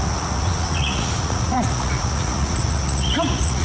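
A man's two short calls to a dog, "Hey" and then "Come", over a steady high-pitched outdoor insect drone.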